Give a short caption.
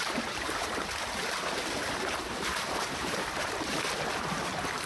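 Shallow river water splashing and swishing around a person's legs as they wade through it in waders, with irregular steps.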